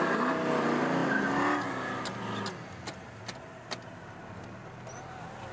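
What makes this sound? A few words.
car engine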